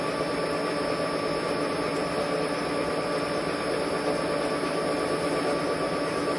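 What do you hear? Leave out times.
Metal lathe running steadily, turning a metal bush under a flow of coolant, with a constant whine from its drive.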